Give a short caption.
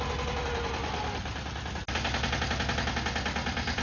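Escorts Steeltrac mini tractor's diesel engine chugging as it pulls a trolley loaded with cement bags.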